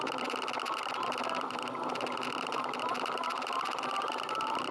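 An engine running steadily, with an even, unchanging hum.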